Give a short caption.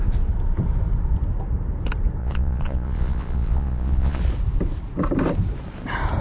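Steady low rumble of wind and water around an open boat.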